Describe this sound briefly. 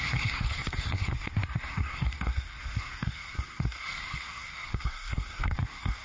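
Windsurf board planing fast over chop: water rushing under the hull and quick, irregular slaps as the board hits the waves, with wind buffeting the board-mounted camera's microphone.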